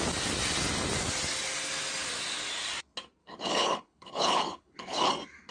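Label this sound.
file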